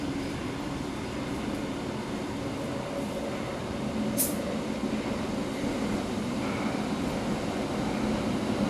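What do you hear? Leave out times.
Metro train running through a tunnel, heard from inside the car.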